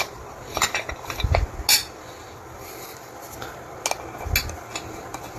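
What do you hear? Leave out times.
Glass pot lid, its knob and screw clicking and clinking together as the knob is fitted and screwed on by hand with a screwdriver.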